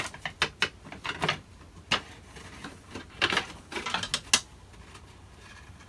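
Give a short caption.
Light, irregular clicks and scratchy rustles of a wire coat hanger and string being handled as string is tied onto the hanger's end.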